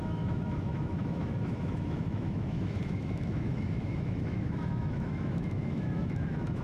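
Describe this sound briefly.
Cabin noise of a United Boeing 777-200 on final approach and landing: a steady, loud low rumble of engines and airflow.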